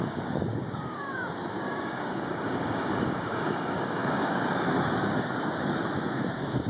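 Ocean surf breaking and washing over rocks below a cliff, a steady rushing that swells a little toward the middle. A few faint short chirps sound about half a second in.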